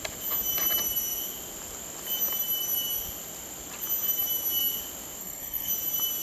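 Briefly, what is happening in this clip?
Forest insects calling.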